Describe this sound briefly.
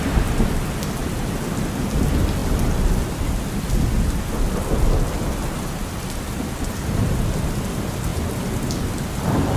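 Steady rain with rolling thunder.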